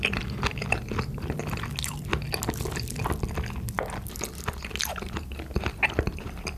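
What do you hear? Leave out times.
Close-miked chewing and crunching of soy-sauce marinated raw shrimp (ganjang saeujang) and rice, a steady run of wet, irregular crackles and clicks.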